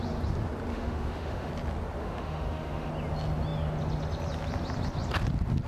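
Soft high-pitched peeping of Canada goose goslings, a few short falling calls at a time, over a steady low hum. A single sharp click comes near the end.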